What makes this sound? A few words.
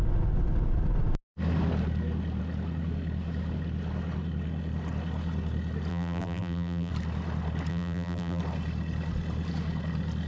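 boat engine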